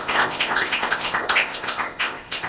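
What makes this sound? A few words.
applause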